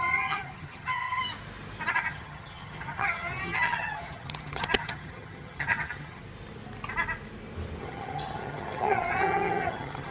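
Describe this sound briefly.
A string of about eight short, pitched mewing animal calls. Some glide down or rise and level off in pitch, and a few are broken into quick stuttering pulses.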